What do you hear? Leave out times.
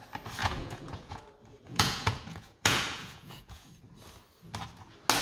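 A series of knocks and brief scraping rustles as a hand handles a wall-mounted Fermax intercom handset.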